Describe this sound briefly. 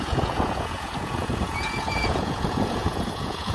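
Kubota M6040SU tractor's four-cylinder diesel engine running steadily under load while pulling a disc plough through the soil, with swells of wind noise on the microphone.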